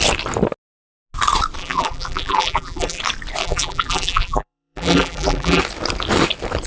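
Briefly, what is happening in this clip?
Dubbed crunching and chewing eating sounds.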